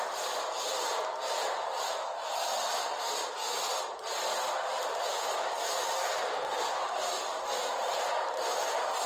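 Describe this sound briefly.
DriftArt DA3 micro RC drift car sliding across a laminate floor: a steady rasping hiss of its drift tyres scrubbing the boards and its small drivetrain running, with faint ticks throughout.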